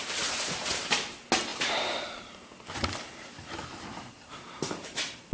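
Scattered clicks and knocks of metal engine parts and tools being handled on a metal workbench, with a quick run of sharp clicks near the end.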